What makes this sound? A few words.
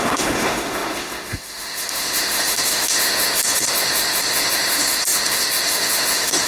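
crickets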